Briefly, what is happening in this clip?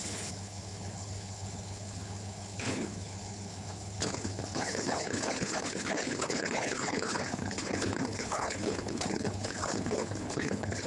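Aubergine, onion and green chilli frying in a metal wok, sizzling steadily, while a metal spoon scrapes and stirs against the pan in spells.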